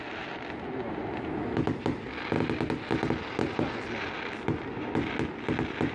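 Fireworks going off: after a quieter first couple of seconds, rapid volleys of sharp pops and bangs follow one another in quick clusters.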